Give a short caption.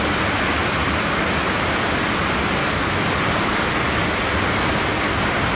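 Steady, even hiss with no distinct events, and a faint high thin tone above it.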